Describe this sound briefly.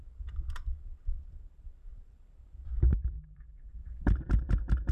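Airsoft rifle firing.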